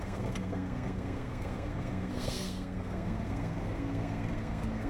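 Honda Africa Twin parallel-twin motorcycle engine running on the move, its pitch shifting slightly with the throttle, with gravel road and wind noise. A short rush of hiss comes about two and a half seconds in.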